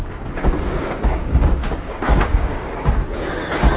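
Footsteps on a travel trailer's floor: irregular low thumps, a few a second at most, over faint rustling.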